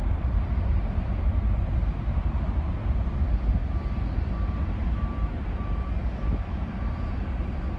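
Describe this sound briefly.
Boeing 747's four jet engines running at high power as it rolls away down the runway.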